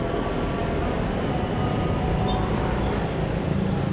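Road traffic passing close by: a steady, loud rumble of vehicle engines and tyres.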